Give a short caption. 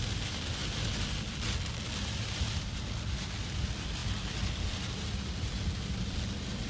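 Steady rain with the low rush of water and traffic on a flooded road.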